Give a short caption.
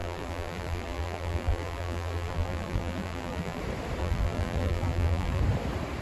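River rapids rushing over rocks: a steady, even rush of water, with a few low rumbles.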